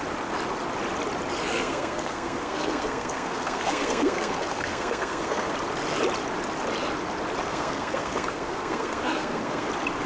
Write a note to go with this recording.
flooded river. some fallen tree playing with a strong stream